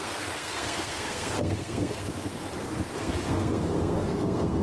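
Thunder rumbling over steady rain, the low rumble starting about one and a half seconds in and growing louder through the rest.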